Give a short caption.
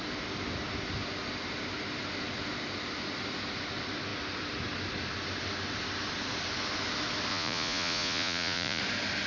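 Industrial boiler plant machinery running.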